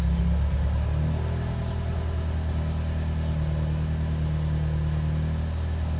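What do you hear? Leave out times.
Subaru WRX's FA20 turbocharged flat-four idling roughly at about 1000 rpm, heard from inside the cabin.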